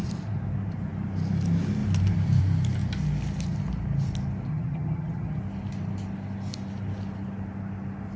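A steady low machine hum, swelling a little about two seconds in, with a few faint small clicks over it.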